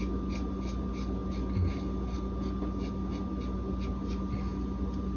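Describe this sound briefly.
Muhle R41 open-comb double-edge safety razor scraping through lathered beard stubble on the chin and jaw.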